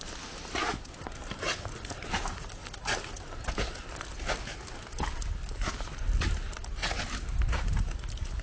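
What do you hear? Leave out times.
Footsteps in snow: a string of irregular short crunches and clicks.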